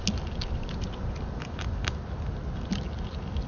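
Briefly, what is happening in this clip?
Squirrels feeding and scrabbling: small, irregular clicks and crackles from gnawing and claws on hard surfaces, over a low steady rumble.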